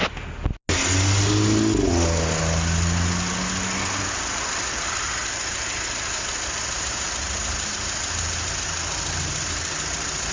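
Mitsubishi Lancer's high-mileage (about 334,000 km) 2.0-litre 4G94 four-cylinder petrol engine running, warmed up, with the bonnet open. It is louder and uneven for a few seconds after about half a second in, then settles into a steady idle. This is the baseline idle of a worn engine that burns oil, before treatment.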